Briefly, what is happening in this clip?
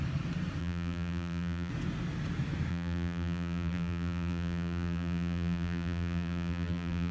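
Steady low engine and road drone inside the cabin of a 2002 Ford Thunderbird cruising at about 40 mph, its 3.9-litre V8 turning around 1,500 to 2,000 rpm.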